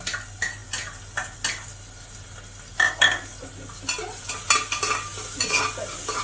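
Metal spoon scraping and clinking against the inside of a pressure cooker as ginger-garlic paste is stirred into onions frying in ghee, with a sizzle from the pan. The clicks are irregular, several a second, and the loudest clatter comes about two and a half seconds in.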